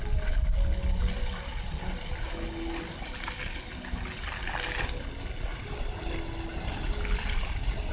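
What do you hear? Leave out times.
Floor-level plaza fountain.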